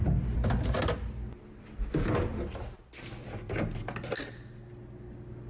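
Kitchen clatter: a series of knocks and bangs like a cupboard door and dishes being handled, the loudest around a half and two seconds in, over a low steady hum.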